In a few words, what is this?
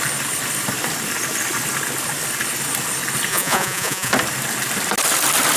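stream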